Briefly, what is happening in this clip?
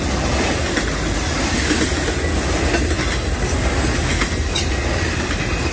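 Freight train cars rolling past in a steady heavy rumble, with wheels clicking over rail joints now and then.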